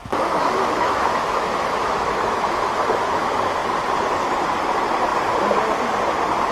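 Shallow river running over rocks and small cascades: a steady rush of water that starts suddenly just after the beginning and holds even.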